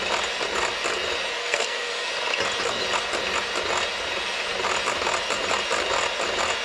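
Electric hand mixer running at medium-high speed, its beaters whisking egg yolks into a sabayon in a glass bowl, with a rapid ticking.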